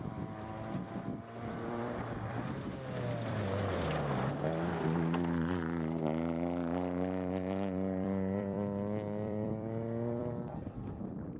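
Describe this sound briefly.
Peugeot 107 rally car's engine at full throttle on gravel, its pitch climbing steeply through each gear and dropping at every shift or lift, over and over. It fades and swells as the car passes and comes round again.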